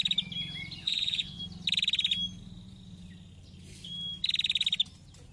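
Female prenjak giving its rapid 'ngetir' trill call: four quick rattling bursts of high notes, each about half a second long, with short thin whistles between them.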